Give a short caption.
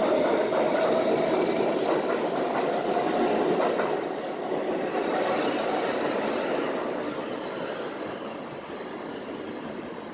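R160B Siemens subway trains pulling out of the station: the rising whine of the traction motors as the train accelerates, over the rumble of wheels on rail.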